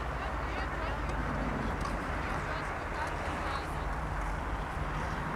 public skating rink in our town
28 December, ~18:00